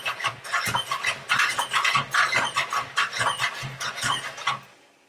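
NAO humanoid robot walking: a rapid, irregular run of clicks over a low whir from its leg joint motors and steps, stopping about five seconds in.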